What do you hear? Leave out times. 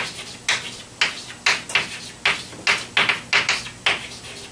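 Chalk tapping and scratching on a blackboard as words are written.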